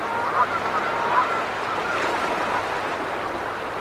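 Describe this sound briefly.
Steady wash of seawater along a rocky intertidal shore.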